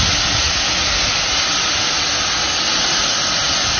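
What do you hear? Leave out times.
Steam locomotives hissing loudly as they pull away, with steam blowing from the open cylinder drain cocks.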